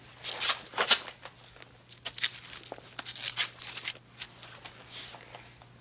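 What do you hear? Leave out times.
Irregular rustling and swishing of plastic biohazard suits over a steady low hum.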